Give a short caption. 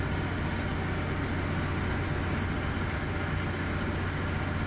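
Allis-Chalmers 190 XT Series 3 tractor engine running steadily as the tractor drives along, heard from inside its enclosed metal cab.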